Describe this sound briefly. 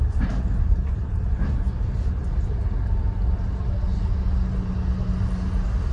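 Low, steady rumble inside a car's cabin as the car creeps forward onto a car ferry's deck: the car's engine and tyres running at walking pace.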